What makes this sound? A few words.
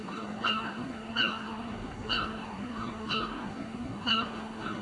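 gull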